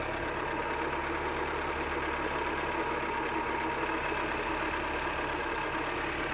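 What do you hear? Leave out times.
MerCruiser sterndrive boat engine idling steadily while run on a flushing hose, with cooling and exhaust water splashing out of the outdrive. It is a test run after the exhaust bellows were replaced.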